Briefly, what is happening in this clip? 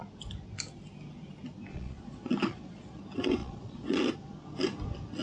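Close-miked crunching of hard ice chunks being bitten and chewed.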